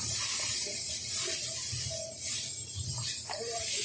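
Cloth rustling and handling bumps close to the phone's microphone, over a steady hiss.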